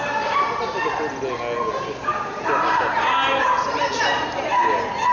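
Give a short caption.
A dog yipping and barking again and again, with people talking in the background.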